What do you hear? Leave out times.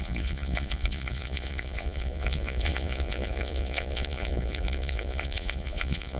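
Underwater ambience picked up by a diving camera: a dense, continuous crackle of small clicks over a low rumble.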